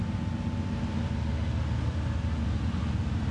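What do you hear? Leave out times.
Off-road 4x4's engine running at low revs while crawling over rocks.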